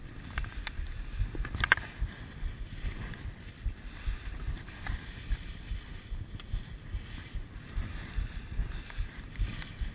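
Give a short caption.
Wind buffeting a skier's body-mounted action camera microphone during a downhill run, with skis scraping and hissing over snow.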